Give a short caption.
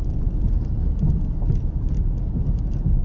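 A car driving on a rough road, heard from inside the cabin: steady engine and tyre rumble, with many small sharp rattles and clicks.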